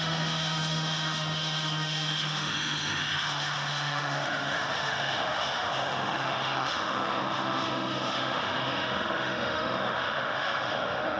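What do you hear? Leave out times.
North American P-51D Mustang's V-12 Merlin engine on its takeoff run and climb-out.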